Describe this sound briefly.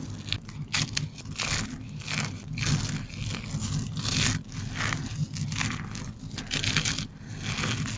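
Hands squeezing and crumbling handfuls of dry soap shavings: irregular, crisp crunching and rustling as the flakes are crushed between the fingers.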